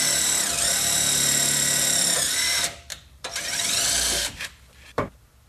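Cordless DeWalt 18V impact driver spinning a Greenlee drill-tap combo bit, drilling and tapping screw holes in the sheet-metal panel: a long run of high motor whine that dips in pitch under load about half a second in. A second run follows that rises in pitch as it spins up, then a few short bursts near the end.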